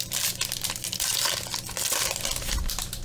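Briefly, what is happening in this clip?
Foil wrapper of a Mosaic soccer trading card pack crinkling and tearing as it is ripped open.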